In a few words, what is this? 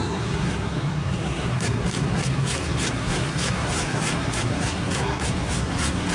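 fish scaling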